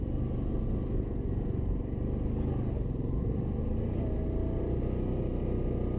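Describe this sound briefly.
Off-road vehicle engines running continuously.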